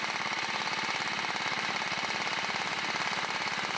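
Engine running steadily with a fast, even knocking beat.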